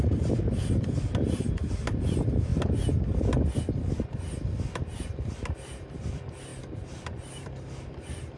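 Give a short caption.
Hand pump worked in quick, even strokes, rasping air into an inflatable tabletop being pumped up to 10 psi.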